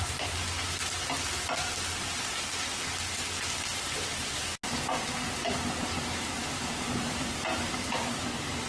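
Sliced onions, garlic and dried red chillies sizzling in hot oil in a nonstick frying pan as they are fried until brown, stirred with a wooden spatula that knocks and scrapes against the pan now and then. The sound cuts out for an instant about halfway through.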